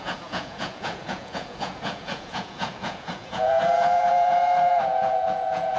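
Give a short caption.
Steam locomotive working a train, its exhaust beating in a rapid, even rhythm.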